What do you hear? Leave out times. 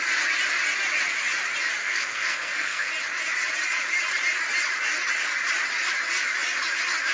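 A large flock of domestic ducks quacking all at once: a dense, unbroken din of overlapping calls that stays steady throughout.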